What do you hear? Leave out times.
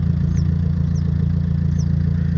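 Steady hum of a motor vehicle's engine running.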